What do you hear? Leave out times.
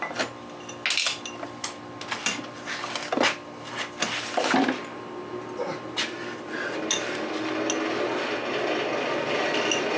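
Hand tools and parts of a Stihl TS400 cutoff saw being handled during reassembly: scattered clicks, knocks and rubbing of metal and plastic parts.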